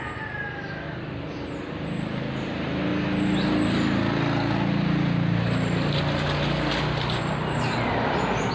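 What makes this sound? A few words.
rooster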